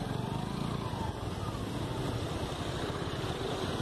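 Small vehicle engine running steadily under a constant rushing hiss.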